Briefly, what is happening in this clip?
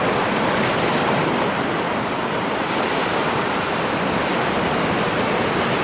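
Ocean surf washing on a shore: a steady hiss of waves.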